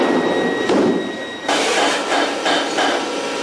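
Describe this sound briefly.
CNC machining centre at work on a metal part.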